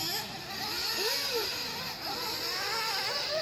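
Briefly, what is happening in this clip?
Nitro RC buggy engines, among them a fully ported OS Speed Spec 2 on a tuned pipe, running at high revs.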